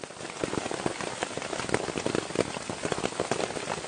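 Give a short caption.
Heavy rain falling on a tarp shelter over a bivvy, a dense patter of drops.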